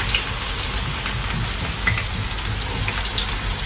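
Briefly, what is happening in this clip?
Chopped onion frying in hot oil in a pan: a faint, steady sizzle scattered with small crackles and pops. The oil is hot enough to sizzle as soon as the onion goes in.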